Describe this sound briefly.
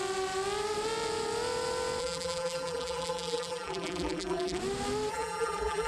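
FPV quadcopter's brushless motors and propellers whining, heard from its onboard camera, the pitch rising and falling with the throttle.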